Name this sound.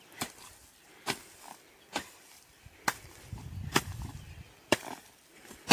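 hoe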